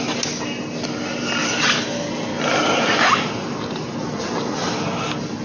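A single sharp click about half a second in, then soft rustling and shuffling as a person moves with a handheld camera, over a steady faint hum.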